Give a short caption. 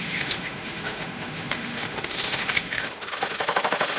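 Sandpaper on a hand sanding block rubbed back and forth over walnut veneer, in several runs of strokes with short pauses between.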